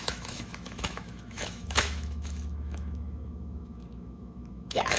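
Light handling noises of paper packaging: a few soft clicks and taps with faint crinkling, and a low hum for a couple of seconds in the middle.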